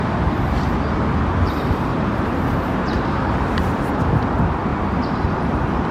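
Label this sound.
street ambience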